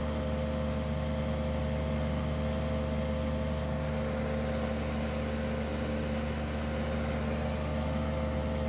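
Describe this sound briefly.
Hoover Decade 80 upright vacuum cleaner running steadily at normal speed: a steady motor-and-fan whine that wavers slightly in pitch over a low hum. It carries a vibration that the owner thinks comes from brushroll bearings worn by carpet freshener powder.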